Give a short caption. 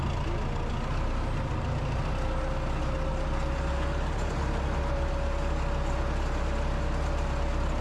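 U650 tractor's four-cylinder diesel engine running steadily under load from inside the cab, pulling a cultivator through the field.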